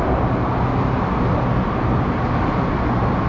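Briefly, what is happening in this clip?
Steady, loud road-traffic noise from vehicles crossing the bridge overhead, a continuous rumble with engine notes drifting up and down.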